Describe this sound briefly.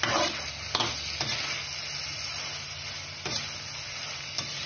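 Shrimp and onions sizzling in an enamelled wok, with the spatula scraping and knocking against the pan as they are stirred.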